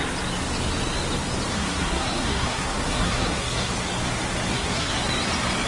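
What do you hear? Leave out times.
Steady outdoor background noise with a low hum, as picked up by a small security-camera microphone, with faint bird chirps now and then.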